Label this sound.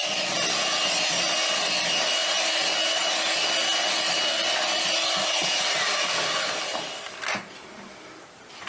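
hand mixer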